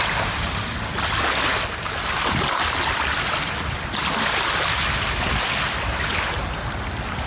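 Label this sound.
waves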